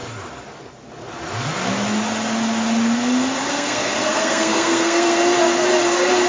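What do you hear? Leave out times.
Countertop blender blending cucumber and water in pulses.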